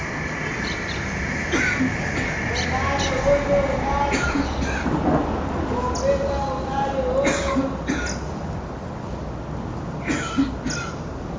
Ciudadela Bellavista, Guayaquil, Ecuador - From JML house
While waiting for lunch I decided to point the mics to the outdoor while me and friends talked about stuff. TASCAM DR100